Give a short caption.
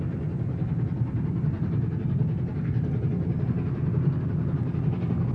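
LNER A4 Pacific steam locomotive Mallard working hard with its double Kylchap exhaust, a fast, steady chuffing that grows gradually louder as the train approaches.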